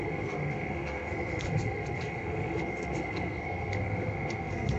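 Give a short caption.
Foil-backed origami paper crinkling and rustling as it is folded and pressed flat by hand.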